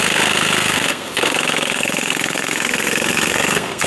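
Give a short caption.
Air-driven hydraulic pump of a Fisher Engineering BT1B bend tester running with a loud, rapid chatter, powering the ram that bends a welded steel test coupon.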